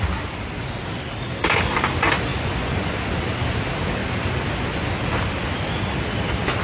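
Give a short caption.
Steady high-pitched insect chorus over the rush of a shallow river running over stones.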